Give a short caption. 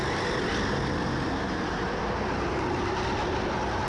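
Go-kart engine running at race pace, its pitch rising and falling.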